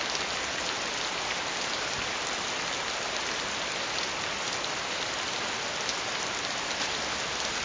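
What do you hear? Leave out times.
Steady medium rainfall: an even hiss of rain with a fine patter of drops.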